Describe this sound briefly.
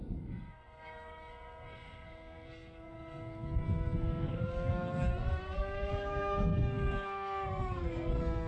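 Whine of an FX-61 Phantom flying wing's electric motor and propeller in flight, its pitch sliding up and down as it passes and changes throttle. Repeated gusts of wind buffet the microphone and are louder than the whine.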